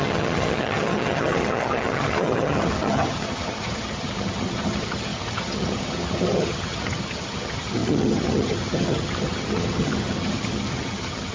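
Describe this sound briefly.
Steady rain hiss.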